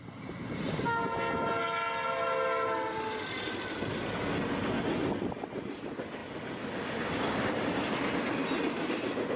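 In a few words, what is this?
freight train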